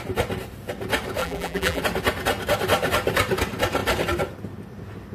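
Mozzarella cheese being grated on a metal hand grater: a quick run of repeated scraping strokes that stops about four seconds in.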